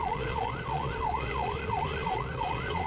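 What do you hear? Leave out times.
Police car siren sounding a fast, rapidly repeating rise-and-fall yelp over the steady noise of the car's engine and tyres at speed.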